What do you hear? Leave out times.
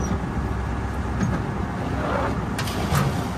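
A crab work boat's engine runs steadily while the boat is under way, with water rushing along the hull. Now and then a clank or rattle comes from wire crab pots being handled at the rail.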